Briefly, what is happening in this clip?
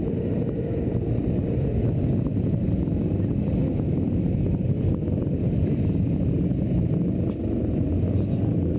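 Motorcycle engines running at low speed in a slow column, heard from a helmet-mounted camera: a loud, steady low engine sound.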